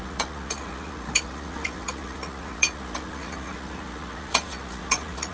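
Spoon tapping and scraping against a cup of ice cream: about a dozen light, irregularly spaced clicks.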